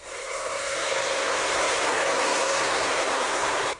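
Water, oil and cumin seed poured over rice in a hot, oiled pot, sizzling and hissing as the liquid reaches the hot base. The hiss builds over the first second, holds steady and stops suddenly near the end.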